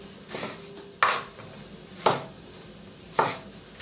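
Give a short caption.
Kitchen knife slicing king oyster mushroom on a wooden cutting board.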